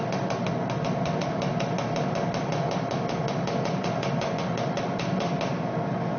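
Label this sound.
cocktail shaker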